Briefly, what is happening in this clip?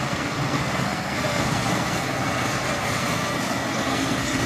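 Caterpillar 992G wheel loader's large diesel engine working through a loading cycle, its pitch rising and falling as the machine backs up and turns, with a thin high whine above the engine throughout.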